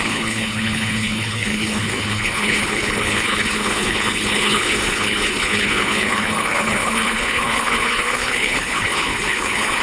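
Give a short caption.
1972 Honda CB350's parallel-twin engine at full throttle, climbing in pitch and dropping sharply with each upshift.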